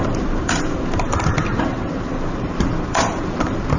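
Typing on a computer keyboard: scattered key clicks, with two louder clacks about a second in and about three seconds in.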